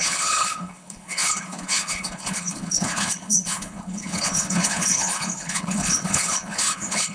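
Hand-cranked honey extractor spinning two honeycomb frames in its metal drum: a steady hum from the turning gears and basket, with a clicking rattle and short high squeaks throughout.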